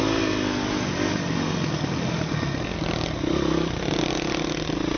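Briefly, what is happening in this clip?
Off-road dirt bike engine running hard on a trail, heard close from the bike itself, its pitch rising and falling again and again as the throttle is opened and eased off.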